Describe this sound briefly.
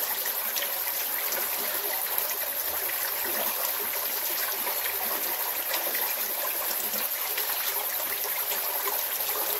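A small rocky creek trickling steadily as water runs over and under the rocks.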